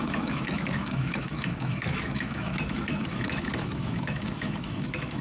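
Hand-cranked blacksmith's post drill boring a 2.5-inch hole in rough-sawn lumber: the gear train and bit turning steadily in the wood, a continuous low grinding churn with many small irregular ticks.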